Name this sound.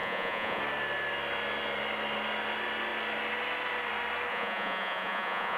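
track saw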